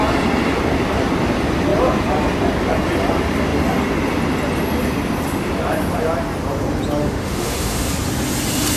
mannheim, main station, railroad traffic
recorded june 28th, 2008, around 10 p. m.
project: "hasenbrot - a private sound diary"